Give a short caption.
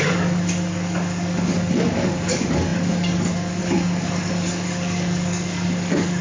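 Kitchen background: a steady low hum with a few scattered light clicks and knocks.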